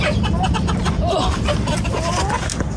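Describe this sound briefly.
Chickens clucking with short, scattered calls, over small clicks and rustles.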